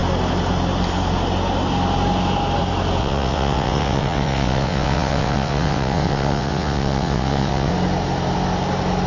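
Diesel engine of a double-drum asphalt roller running with a steady, even drone as the roller works over fresh asphalt.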